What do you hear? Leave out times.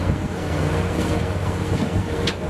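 A commercial fishing boat's engine running steadily under wind and water noise.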